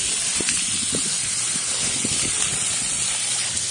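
Water spraying under pressure from a leak in a rusty water supply pipe, a steady hiss with the jet splashing into the flooded hole. The leak is where the pipe was kinked years ago.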